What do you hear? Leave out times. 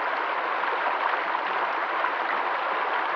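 Shallow rocky stream flowing and rippling over stones, a steady, even rush of water.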